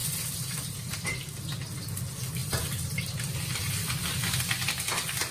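Pork fat and chopped green vegetables stir-frying in a carbon-steel wok over a gas flame: a steady sizzle with frequent clicks and scrapes of a metal spatula against the wok, over a low steady hum.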